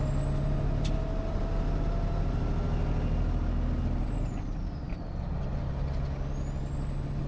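Semi-truck diesel engine running under load inside the cab, with road noise and a thin high whine. About four seconds in, the engine note and the whine sag and fall away as the throttle eases, then come back about two seconds later. A single sharp click sounds about a second in.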